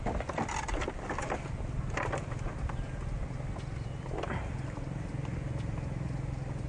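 Rustling and a few sharp clicks as hands work steel pliers on a frog lure over a plastic sack, with a steady low rumble underneath.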